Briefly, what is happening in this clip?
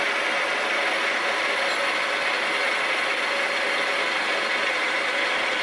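Milling machine running, its spindle turning a 3-flute face mill with triangular carbide inserts.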